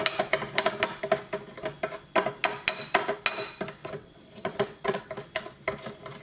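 Metal spoon stirring and scraping a gritty sugar-and-oil lip scrub in a black bowl, clinking against the bowl several times a second, with a short lull about four seconds in.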